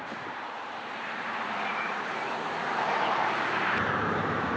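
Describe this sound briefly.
Road traffic noise: a steady wash of passing vehicles with a low engine hum, which shifts abruptly in level several times.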